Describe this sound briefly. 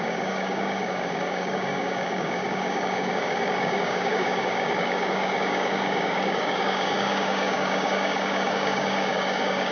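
Radio-controlled scale model KV-1 tank running, giving a steady, unbroken engine-like drone.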